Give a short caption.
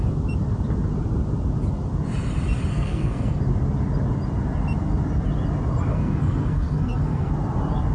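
Wind buffeting the microphone: a steady low rumble.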